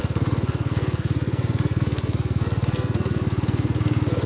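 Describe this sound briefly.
TVS Apache RTR 180 motorcycle's single-cylinder four-stroke engine running steadily under throttle while riding a rough dirt track, with stones crackling under the tyres.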